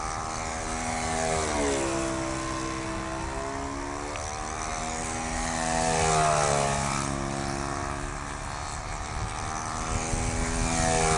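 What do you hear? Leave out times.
Saito .56 four-stroke glow engine of a control-line stunt model airplane, swinging a three-blade propeller, running steadily as the plane flies laps.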